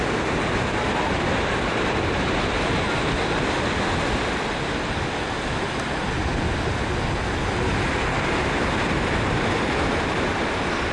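Sea surf washing onto a sandy beach: a steady, even rush of breaking waves.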